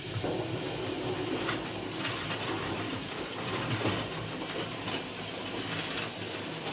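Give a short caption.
Ryobi cordless floor sweeper pushed over a bare floor strewn with broken tile debris, its brushes running with a steady whirr and a dense rattle of grit and tile fragments being swept up.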